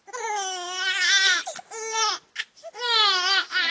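A young child crying in a string of long, high-pitched wails that rise and fall in pitch, with short breaks between them.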